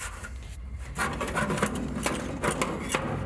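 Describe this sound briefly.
A handheld power saw cutting, its blade clattering and scraping irregularly against the material.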